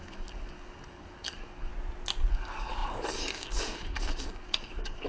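Close-miked eating of udon noodles: chewing, with a loud slurp of noodles about three seconds in and a few sharp clicks.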